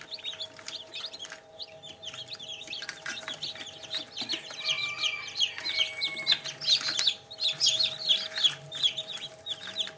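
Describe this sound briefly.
Newly hatched chicks peeping in a crowd.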